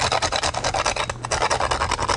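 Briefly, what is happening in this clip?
Cinnamon stick grated on a fine handheld grater: rapid rasping strokes, broken by a few short pauses.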